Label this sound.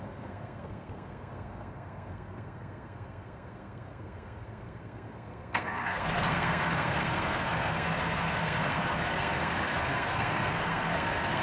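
truck engine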